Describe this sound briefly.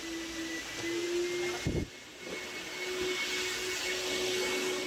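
Vacuum cleaner motor running steadily with a whining hiss.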